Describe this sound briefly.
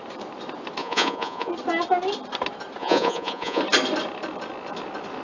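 A person's high-pitched voice in a few short snatches, over scattered light clicks and knocks.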